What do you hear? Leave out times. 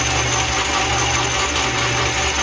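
Metal lathe running steadily, turning the outside diameter of a metal workpiece held in the chuck, with a regular low pulse in its hum.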